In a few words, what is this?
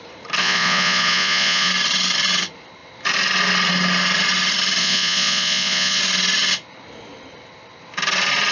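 wood lathe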